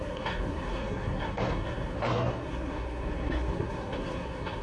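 Doritos tortilla chips being chewed: a few short crunches, the two loudest close together near the middle.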